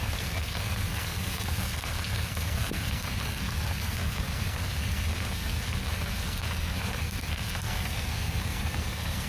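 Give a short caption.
Steady rain falling, an even hiss with no let-up.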